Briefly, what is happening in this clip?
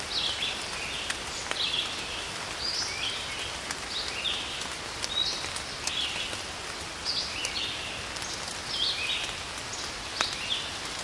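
Rain falling steadily on garden shrubs and conifers, with scattered drip ticks, while small birds chirp over and over.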